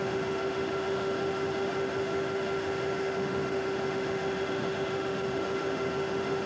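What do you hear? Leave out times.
Helicopter turbine engines and rotor running steadily, a dense rushing noise with a thin high whine.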